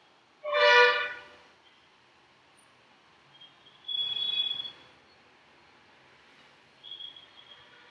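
Metal ladle stirring meat and masala in a metal pot, scraping with brief high squeaks, and a longer scrape around the middle. About half a second in, a short, loud horn toot is the loudest sound.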